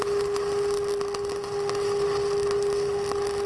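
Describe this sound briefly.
Stick (SMAW) welding arc crackling steadily as an electrode runs a cap bead on steel plate, with a steady pitched hum underneath.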